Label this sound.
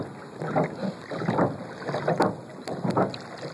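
kayak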